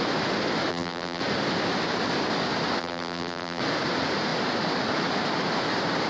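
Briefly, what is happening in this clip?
Waterfall in heavy flow, whitewater pouring over rocks with a steady rushing noise.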